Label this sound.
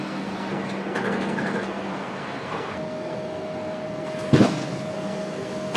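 factory machinery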